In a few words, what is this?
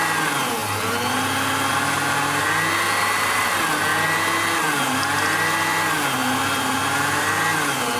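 line spooler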